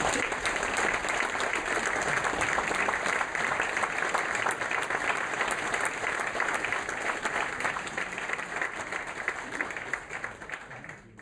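Audience applauding: dense clapping that starts suddenly, holds steady, and fades out near the end.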